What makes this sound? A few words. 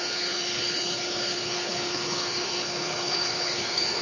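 table saw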